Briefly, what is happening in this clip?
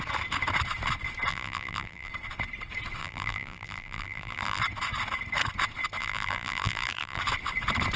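Mountain bike riding fast down a dry dirt singletrack: tyres crunching over dirt and stones, with continuous rattling and knocking of the bike over bumps and a low rush of wind, rising and falling with the terrain.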